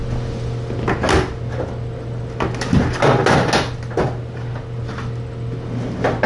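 A few sharp knocks and clatters in three clusters, the loudest about three seconds in, like a cupboard or door being handled, over a steady low hum.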